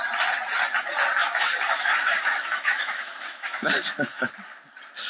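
Audience laughing, fading out about three and a half seconds in, then a few short, loud chuckles close to the microphone.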